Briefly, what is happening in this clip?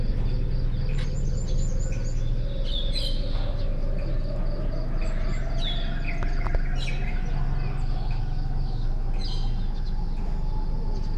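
Birds chirping again and again over a steady high insect drone, with a low hum underneath.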